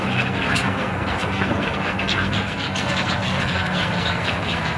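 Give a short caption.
Birds of an egret rookery calling: a busy run of short, harsh calls and clicks overlapping throughout.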